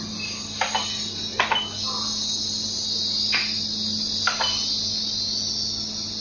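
Steady high chirring of an insect chorus over a low steady hum, with four sharp clacks spread through it as xiangqi pieces are set down on the wooden board.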